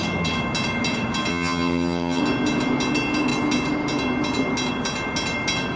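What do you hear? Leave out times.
Railroad grade-crossing bell ringing in rapid, even strikes while the crossing gates lift after a train has cleared.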